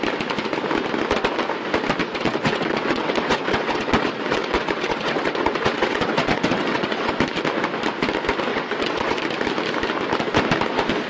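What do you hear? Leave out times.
Aerial fireworks display at full barrage: many shells bursting in rapid succession, giving a continuous, dense rattle of bangs and crackling with no pause.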